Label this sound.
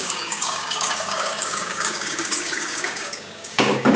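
water pouring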